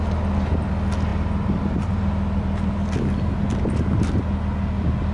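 Nissan Skyline R32's engine idling steadily through an aftermarket muffler, a low even drone.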